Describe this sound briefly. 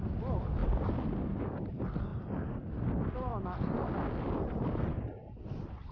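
Wind rushing over a helmet-mounted action camera's microphone as a mountain bike descends a dirt forest trail at speed, mixed with tyre and bike noise. It dips briefly a few times.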